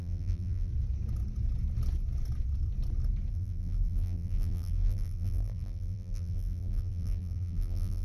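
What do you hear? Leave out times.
Steady low rumble of a car driving over a rough dirt track, heard from inside the cabin, with faint knocks and rattles from the bumps.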